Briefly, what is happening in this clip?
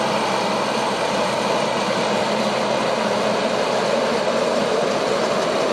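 A tractor's diesel engine runs steadily with an even drone, growing slowly louder.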